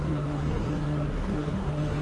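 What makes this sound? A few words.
ATV engine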